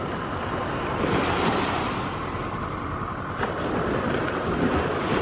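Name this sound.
ocean waves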